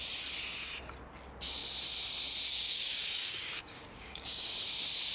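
Dupli-Color Perfect Match aerosol spray paint can hissing as paint is sprayed, in three passes with short breaks about half a second in and about three and a half seconds in.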